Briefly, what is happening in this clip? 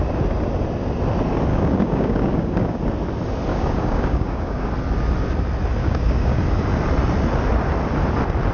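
Sport motorcycle riding at road speed, its engine running under heavy wind buffeting on the microphone.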